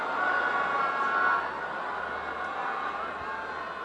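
Cricket stadium crowd as a steady background hum, with a held high note over it for the first second and a half.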